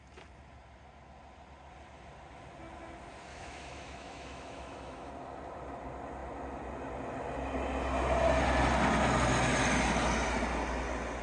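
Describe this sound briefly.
A diesel multiple-unit passenger train approaching along the seawall line.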